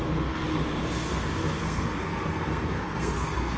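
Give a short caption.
Heavy diesel truck engine running at crawling speed.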